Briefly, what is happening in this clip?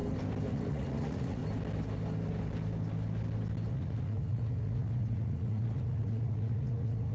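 Mercedes-Benz Ayco Zafiro city bus's diesel engine running steadily at low revs with a deep, even drone.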